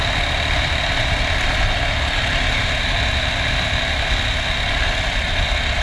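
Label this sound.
motorcycle engine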